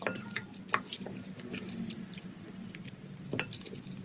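Gloved hand kneading a wet, yogurt-based spice marinade into raw chicken pieces in a bowl: faint wet squishing with scattered small clicks and a few sharper ticks.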